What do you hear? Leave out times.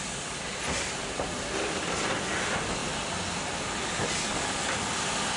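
Steady hiss of steam from a standing LMS Black Five steam locomotive, No. 44767.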